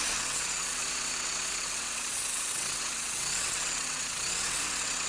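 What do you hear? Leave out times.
LEGO Power Functions M motor spinning at high speed right next to the microphone, a whine that sounds like a supercharger.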